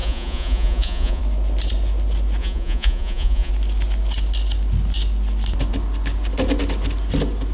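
Knife blade cutting through a cocoa sponge cake along a stainless steel cake ring, with a run of short crisp ticks and scrapes as the blade works around the ring against the metal.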